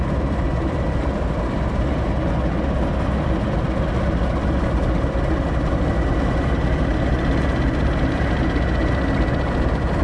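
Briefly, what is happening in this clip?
British Rail Class 08 shunter's English Electric six-cylinder diesel engine idling steadily at a standstill: a dense, even low rumble with a thin high whine held above it.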